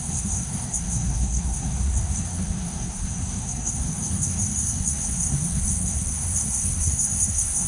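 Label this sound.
cricket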